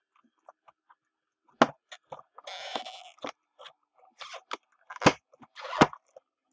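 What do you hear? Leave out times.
Hands handling and opening a cardboard trading-card hobby box.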